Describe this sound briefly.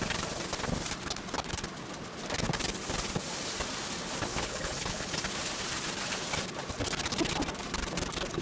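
Ground meat for hamburg steak being kneaded by hand in a stainless steel bowl: irregular wet squelches mixed with the crinkle of thin plastic gloves.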